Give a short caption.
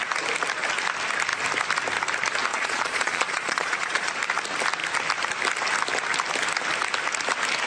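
A large theatre audience applauding steadily through a curtain call, many hands clapping at once at an even level.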